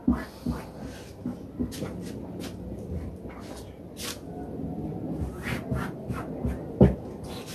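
Cloth being smoothed and shifted by hand on a wooden cutting table: faint rustling with a scatter of light knocks and clicks.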